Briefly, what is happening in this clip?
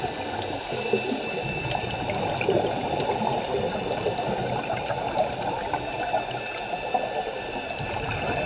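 Underwater sound through a camera housing: a steady muffled bubbling rush from scuba divers' exhaled regulator bubbles, with a faint steady high whine and a few short knocks.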